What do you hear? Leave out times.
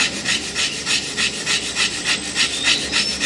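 Fire plough in use.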